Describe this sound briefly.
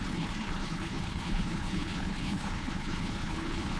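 Steady rolling rumble as a stainless-steel Indian Pacific passenger train passes close alongside another, car after car.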